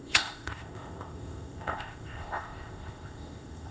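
A small table lamp's switch being clicked: one sharp click about a third of a second in, then a few fainter clicks and handling knocks near two seconds in. The lamp stays dark because it is unplugged.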